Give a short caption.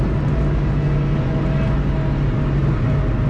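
VW Golf 7 GTI TCR's turbocharged four-cylinder engine pulling hard under acceleration, heard on board with tyre and wind noise.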